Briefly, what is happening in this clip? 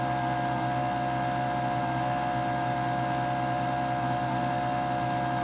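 Steady hum and whine of a 32-line colour mechanical television running, several held tones that do not change.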